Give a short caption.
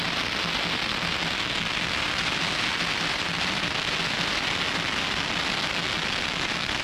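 Long strings of firecrackers going off in a dense, unbroken crackle that holds steady throughout.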